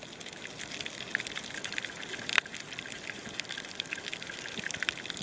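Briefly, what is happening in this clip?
Underwater sound on a coral reef: a steady crackle of many small sharp clicks and pops over a water hiss.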